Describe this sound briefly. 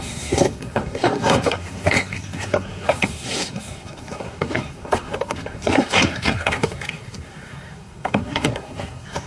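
Irregular clicks, knocks and scrapes of hard plastic and metal as the lock ring of a VW Golf 5 fuel pump flange is worked loose and lifted off the tank opening.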